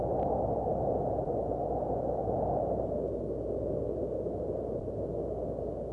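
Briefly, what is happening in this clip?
Wind rushing in gusts.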